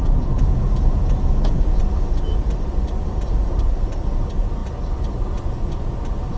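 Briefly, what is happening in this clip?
Low, steady rumble of a car's engine and surrounding traffic heard from inside the cabin as the car stands in slow traffic.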